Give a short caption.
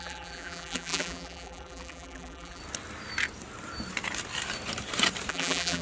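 A bird calling in short, repeated high chirps over outdoor ambience, while dry sticks and leaves are handled and set alight in a wood-fired barrel stove.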